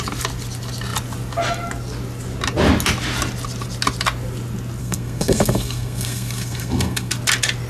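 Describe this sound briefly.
Irregular light clicks and taps of a precision screwdriver working the screws out of a Logitech G Pro X Superlight mouse's base, with the small screws set down and the plastic mouse shell handled on the work mat. A steady low hum runs underneath.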